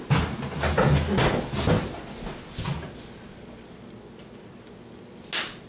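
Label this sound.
chair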